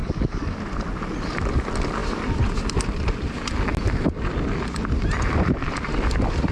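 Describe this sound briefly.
Electric mountain bike riding fast down a dry, dusty dirt trail: tyres rolling and skidding on loose dirt, wind buffeting the microphone, and a steady run of knocks and rattles from the bike over bumps.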